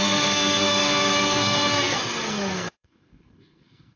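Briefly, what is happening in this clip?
Electric mixer-grinder (mixie) blending a jar of milk, powdered oats and sugar, condensed milk and water.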